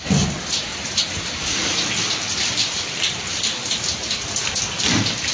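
Steady rain falling and pattering, many small drop ticks over a constant hiss, with a brief louder rustle about four and a half seconds in.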